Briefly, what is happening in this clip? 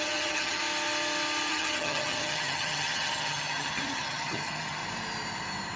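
WS-L1516S CNC wood lathe running, its router spindles cutting spiral twists into turning wooden balusters. It makes a steady whine of several tones over a hiss of wood being cut.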